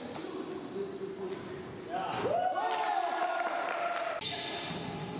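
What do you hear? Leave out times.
Pickup basketball game in a large gym: the ball bouncing on the hardwood floor, sneakers squeaking in short high chirps, and players calling out to each other across the court.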